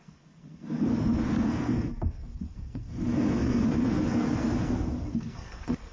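Wilderness Systems ATAK 120 kayak's plastic hull scraping and sliding over the muddy shore as it is pushed off into the water, in two long grinding pushes, the first about a second in and the second, longer, from about three seconds in.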